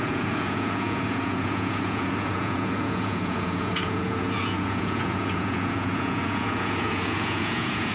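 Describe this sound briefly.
Hitachi hydraulic crawler excavator's diesel engine running steadily as it digs.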